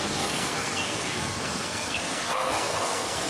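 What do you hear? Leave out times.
Outdoor street ambience.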